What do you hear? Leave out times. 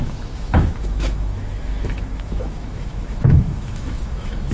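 Scattered sharp knocks and thuds from whole fish and a fillet knife being handled on a plastic cutting board.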